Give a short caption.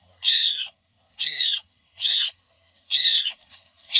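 Newborn kitten mewing for its mother.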